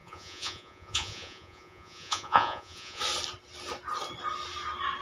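Close-up eating sounds: irregular wet mouth clicks, chewing and slurps as a lettuce-wrapped bundle of noodles and prawn is eaten, getting busier about halfway through.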